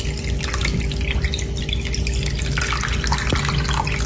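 Water pouring in a steady stream from a plastic jug into a saucepan of raw chicken pieces, splashing and trickling as the pan fills.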